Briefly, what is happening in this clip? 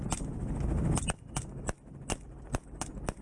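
Rapid semi-automatic rifle fire from a 6.5 Creedmoor rifle shot out of a helicopter door.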